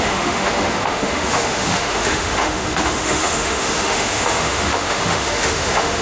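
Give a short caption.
GWR High Speed Train (InterCity 125), led by Class 43 power car 43093, passing close with its coaches: a loud steady rumble with many irregular clicks of wheels over the rails.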